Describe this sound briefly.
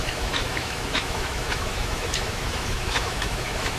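Eating with chopsticks from ceramic bowls: soft, irregularly spaced clicks of chopsticks against the bowls and chewing of rice and crisp pickled vegetables.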